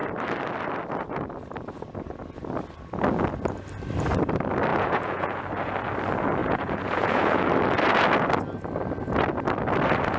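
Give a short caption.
Wind buffeting the microphone over the rush and splash of water along the hull of a small wooden boat under way.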